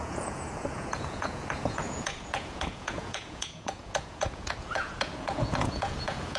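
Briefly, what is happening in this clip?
Small carving hatchet chopping a wooden spoon blank against a log chopping block.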